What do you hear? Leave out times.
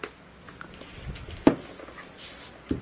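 Small clicks and knocks of a plastic alarm clock being handled as its power plug is pushed into the jack and the clock is turned over and stood on the table.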